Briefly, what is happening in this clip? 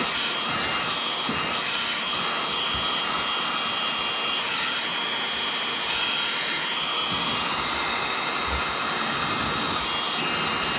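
Electric heat gun running steadily, a rushing blast of air with a thin high whine from its fan, as it heats a plastic welding rod and the kayak hull during plastic welding.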